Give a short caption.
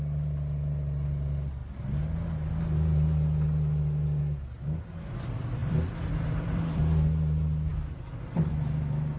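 Heavy diesel truck engine heard from inside the cab, running under load. Several times the engine note drops out briefly and comes back at a new pitch as the manual transmission is shifted through the gears.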